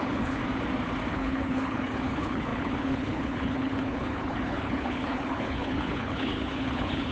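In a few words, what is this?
vehicle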